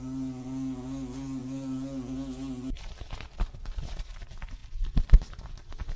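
Bumblebee buzzing in flight at a flower: a steady low hum that wavers slightly, cutting off abruptly about three seconds in. A scattering of faint irregular clicks and ticks follows.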